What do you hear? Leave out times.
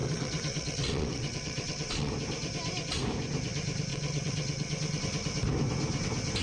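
Tractor engine idling steadily.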